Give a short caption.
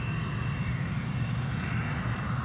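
Twin Williams FJ44 turbofans of a Cessna 525 CitationJet CJ1 running at taxi power: a steady high whine over a low rumble.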